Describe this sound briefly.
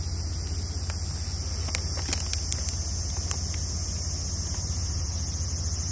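Steady high-pitched buzzing chorus of insects, with a few faint clicks over a low steady rumble.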